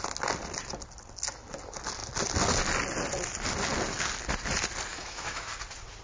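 Clear plastic wrapping crinkling as it is pulled off a new headlight assembly, with a few sharp clicks in the first couple of seconds.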